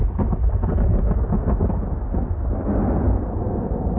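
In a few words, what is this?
gunshot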